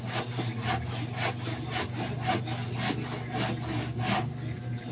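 Hand saw cutting wood: rhythmic rasping strokes, about two or three a second, stopping about four and a half seconds in. A steady low hum runs underneath.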